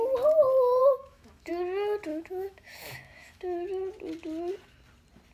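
A young child humming a wordless tune in a high voice: one long held note, then a few short notes with pauses between them.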